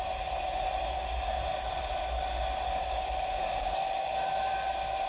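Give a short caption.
Hair dryer running.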